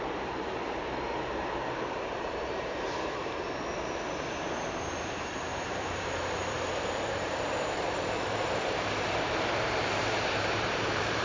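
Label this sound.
airplane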